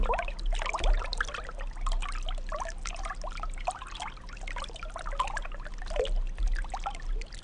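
Water bubbling and trickling: many short bubble blips rising in pitch, with scattered clicks, going on steadily.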